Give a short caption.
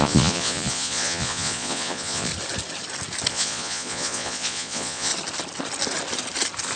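Mountain bike tyres rolling over dry fallen leaves on a dirt singletrack, a steady crackling and clicking.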